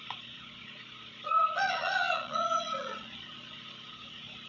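A rooster crows once: a single call of about one and a half seconds in several pitched segments, starting about one and a half seconds in.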